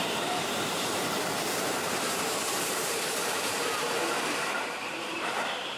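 Keihan Electric Railway commuter train running along a station platform: a steady, loud rushing noise that eases off about four and a half seconds in as the last car clears.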